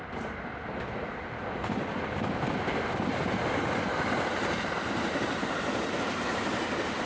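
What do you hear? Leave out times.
A level-crossing warning bell ringing.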